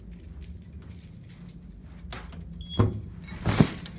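A glass double door is pushed open, with light rattling and clicks from its handle and latch, a knock about three seconds in, and a brief loud rush of noise just after as it swings open to the outside.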